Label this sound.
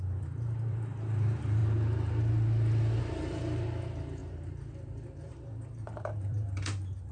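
vehicle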